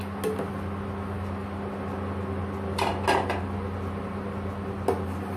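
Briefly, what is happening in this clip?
Dishes and utensils clinking and knocking against a stainless steel pot as cooked rice is scraped off a plate into the soup and a ladle goes in to break it up.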